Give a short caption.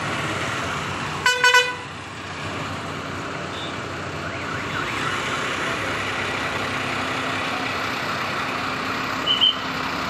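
Bus stand traffic: bus engines running with a steady road rumble.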